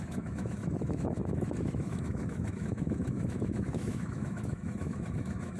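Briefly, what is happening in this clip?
Steady low rumble of wind buffeting the microphone in an open boat at sea, with no speech over it.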